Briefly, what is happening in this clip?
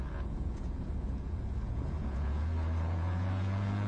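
Light aircraft's piston engine and propeller heard from inside the cockpit, a rough low rumble at taxi power.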